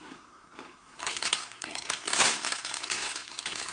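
Thin clear plastic cookie bag crinkling as a plastic tray of sandwich cookies is slid back into it, starting about a second in and loudest near the middle.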